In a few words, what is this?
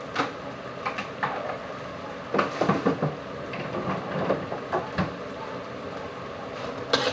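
wok stir-frying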